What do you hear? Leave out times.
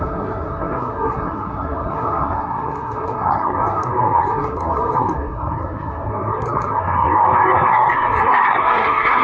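Northrop F-5E Tiger II fighter jets flying an aerobatic display, their twin turbojet engines roaring.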